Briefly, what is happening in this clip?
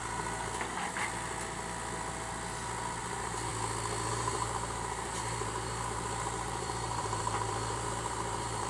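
JCB 3DX backhoe loader's diesel engine running steadily as the backhoe works, its level rising and falling a little, with a few short knocks.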